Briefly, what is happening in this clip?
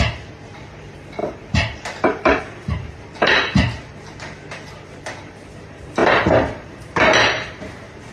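Wooden rolling pin knocking and rolling against a wooden table while flattening a round of flatbread dough: about ten irregular clacks and thumps.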